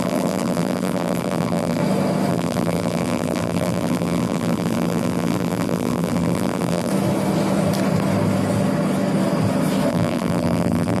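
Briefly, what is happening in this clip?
A steady low hum runs throughout over a background of noise, with no distinct events.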